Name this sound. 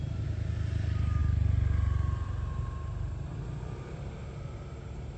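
vehicle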